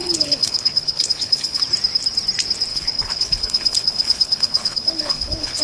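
An insect trilling steadily on one high, fast-pulsing note, with scattered light clicks and taps.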